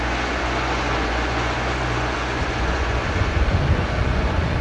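Motorboat engine running steadily under way, a low even hum under the noise of the boat moving through water. From about two and a half seconds in, a rougher, uneven low rumble joins it.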